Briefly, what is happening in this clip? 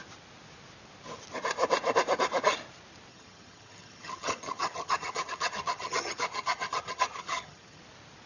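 Small hand saw cutting through the top of a wooden post in four bursts of quick back-and-forth strokes, with short pauses between them. The post end is being sawn off flush.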